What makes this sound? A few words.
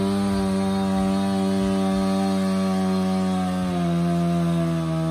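chainsaw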